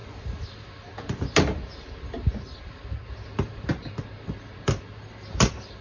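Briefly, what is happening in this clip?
Irregular knocks and clatters of tools and gear being handled and shifted around inside a metal garden shed, with a few sharper bangs standing out from the lighter rattling.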